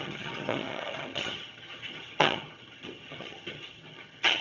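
Students getting out their notebooks: papers and covers rustling, with a few sharp knocks on the desks, the loudest about two seconds in and again near the end.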